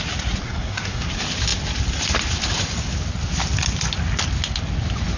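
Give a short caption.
Mangrove leaves rustling and dry twigs crackling and snapping as someone pushes through the bushes on foot over muddy ground.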